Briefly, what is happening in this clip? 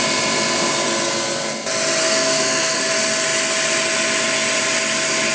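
Haas TM-1 CNC mill machining Delrin plastic with an end mill: a steady spindle whine with several fixed tones over a hiss of cutting.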